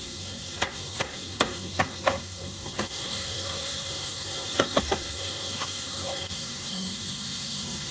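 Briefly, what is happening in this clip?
Hammer knocking the joints of a wooden table frame together.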